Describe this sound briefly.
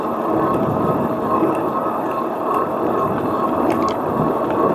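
Steady rolling noise of a small ride's wheels on asphalt.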